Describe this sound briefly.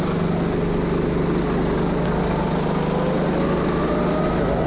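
Rental go-kart engine heard from the driver's seat.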